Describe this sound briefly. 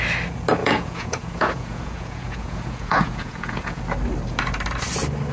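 Scattered light knocks and clinks of small objects being handled and set down on a tabletop, with the soft rustle of a paper towel.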